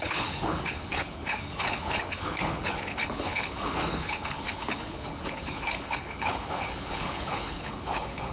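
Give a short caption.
Metal coat stand being assembled by hand.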